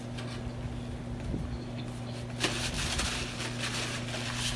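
Paper sandwich wrapper crinkling and rustling in the hands, starting about two and a half seconds in, over a faint steady low hum.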